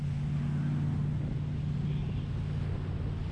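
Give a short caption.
Motorboat engine running at a steady pitch, with wind buffeting the microphone and water rushing and splashing.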